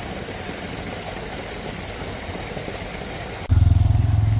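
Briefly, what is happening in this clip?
Insects shrilling outdoors in one continuous high-pitched tone.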